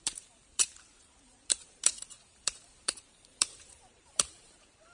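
A run of sharp, short clicks, about nine in five seconds at uneven spacing.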